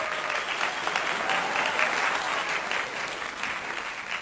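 Crowd applauding, a dense patter of many hands clapping that fades over the last second and then cuts off.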